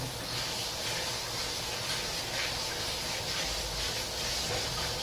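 Tap water running steadily into a kitchen sink as dishes are washed, with a few faint knife taps on a cutting board.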